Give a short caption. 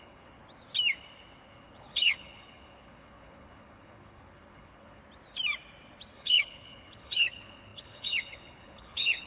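Bald eagle calling.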